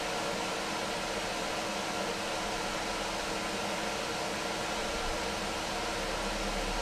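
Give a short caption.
Dometic RTX 2000 rooftop air conditioner running, heard from inside the van directly beneath it: a steady rush of blowing air with several steady hum tones.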